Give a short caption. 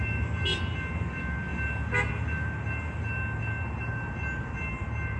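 Railroad grade-crossing warning bell ringing continuously, steady high tones over a low rumble: the crossing is activated for an approaching train.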